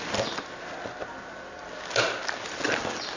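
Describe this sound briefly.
Cutters crunching through a fish's skull bone.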